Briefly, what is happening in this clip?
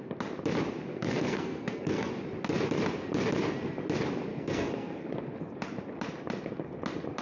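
Fireworks going off in a dense, continuous barrage.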